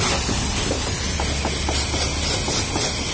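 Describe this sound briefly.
High-pressure washer jet spraying water onto a car's windows and body panels, a steady hissing spray.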